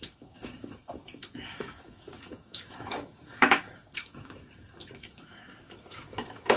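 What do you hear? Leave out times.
Two people eating hand-torn dough soup: chewing and mouth noises, with chopsticks and spoons clicking irregularly against ceramic bowls.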